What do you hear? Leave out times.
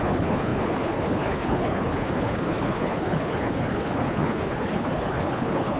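Muddy floodwater from a flash flood pouring over a rocky ledge: a loud, steady rush of water.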